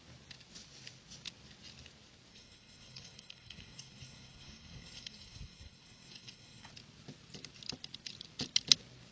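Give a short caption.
Small plastic building-brick toy vehicle handled in the fingers: scattered light clicks and rattles of plastic parts.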